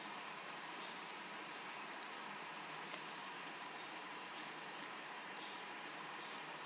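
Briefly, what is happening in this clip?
Crickets trilling in one steady, unbroken high-pitched tone.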